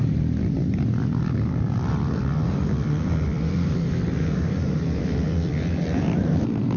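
A pack of small racing motorcycles running hard together on a dirt track, a loud, steady massed engine drone.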